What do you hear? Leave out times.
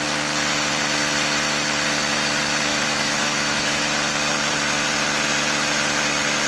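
A small engine or motor running steadily at one constant speed: an even hum with a hiss above it.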